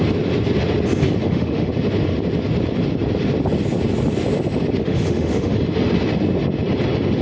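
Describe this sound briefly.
Kerala Express coach running along the rails, a steady rumble of wheels on track heard from the open doorway.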